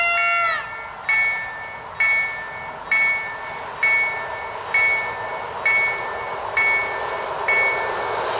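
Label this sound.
crossing bell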